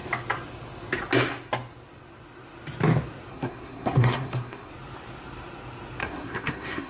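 Scattered knocks and clunks of cookware and containers being handled and set down by the stove, with two louder thumps about two and a half and three and a half seconds in.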